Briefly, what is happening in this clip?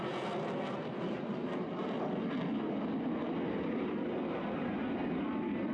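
Loud, continuous jet noise from a Blue Angels F/A-18 Hornet's twin General Electric F404 engines as the jet maneuvers overhead.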